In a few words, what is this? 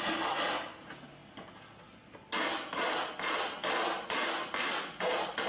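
glass sanding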